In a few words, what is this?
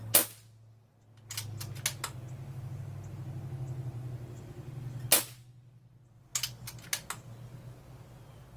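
air rifle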